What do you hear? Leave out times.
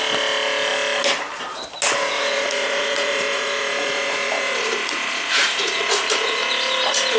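Small electric motor of a homemade plastic-bottle blender whining steadily.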